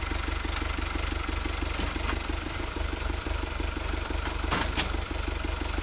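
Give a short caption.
Tractor engine idling steadily.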